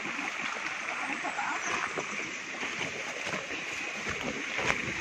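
Footsteps on a forest trail, crunching dry leaves and brushing through undergrowth in small irregular crunches and rustles, with one sharper crack near the end, over a steady background hiss.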